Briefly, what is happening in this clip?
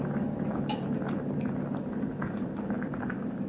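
Creamy broccoli and mushroom soup simmering in a pot: faint, irregular bubbling and small pops from the thick liquid.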